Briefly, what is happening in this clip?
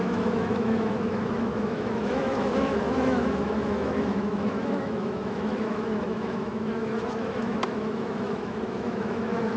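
Many bees buzzing inside a beehive: a dense, steady hum, with a few faint ticks.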